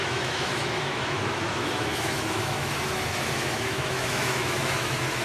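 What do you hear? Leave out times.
Dirt-track race cars' engines running at racing speed around a dirt oval, a steady, dense drone with no break.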